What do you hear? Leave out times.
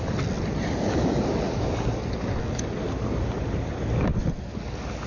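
Sea waves breaking and washing over a rocky shore, with wind buffeting the microphone.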